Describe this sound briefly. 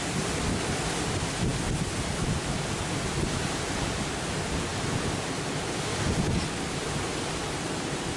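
Steady hurricane wind blowing hard across the microphone with a deep rumbling buffet, over the wash of heavy storm surf breaking along the beach.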